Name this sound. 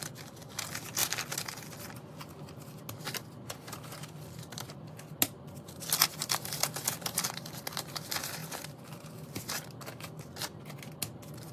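paper money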